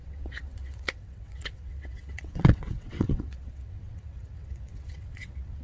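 Scattered sharp plastic clicks and knocks from a vehicle HVAC blend door actuator's housing being handled and its snap clips worked, the loudest a little past two seconds in with another just after.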